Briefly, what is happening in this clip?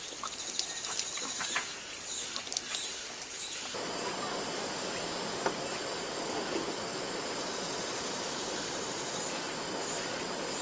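Heavy rain pouring steadily onto a camping tarp: a dense, even hiss with scattered small ticks of drops.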